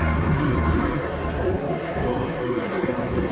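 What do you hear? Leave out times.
Model airplane's engine running steadily in flight, a buzzing drone whose pitch dips slightly and recovers as the plane passes.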